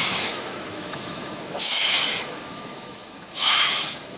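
A woman exhaling forcefully in time with her crunches: three short, hissing breaths about two seconds apart, the effortful breathing of a hard abdominal set.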